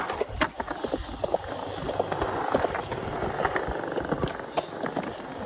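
Skateboard wheels rolling on concrete, with a sharp clack of the board landing about half a second in and lighter clicks over the wheel noise.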